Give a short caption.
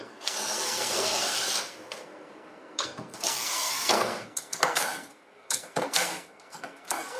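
Hand work on a steel box on a metal workbench.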